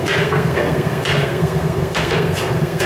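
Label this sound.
square on rib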